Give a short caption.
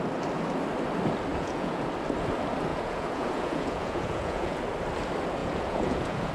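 Fast, choppy river water rushing and splashing around a small pontoon boat drifting through a riffle, a steady, unbroken rush.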